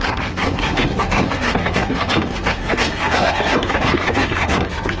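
Hand plane shaving pallet wood in quick, repeated strokes, each a scraping rasp of the blade cutting a curl.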